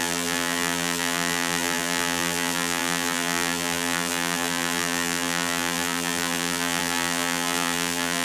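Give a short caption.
High-speed braiding machine running steadily: a dense, even mechanical noise with a steady hum.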